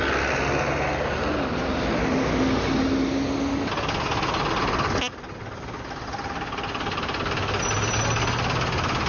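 Busy city street traffic: bus and car engines running, with a steady hum that rises slightly and holds for about two seconds. The noise drops off abruptly a little past five seconds in, then slowly builds again.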